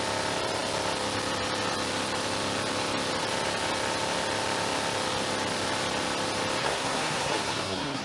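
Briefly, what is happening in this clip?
Supercharged 565-cubic-inch big-block Chevy V8 running on an engine dyno.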